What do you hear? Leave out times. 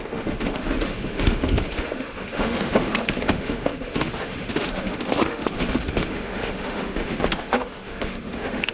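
Mountain bike riding down a rocky trail: tyres rolling and crunching over rock and loose stones, with frequent clicks and knocks throughout.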